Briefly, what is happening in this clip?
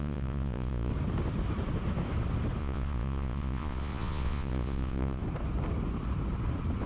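Wind rumbling steadily on the microphone.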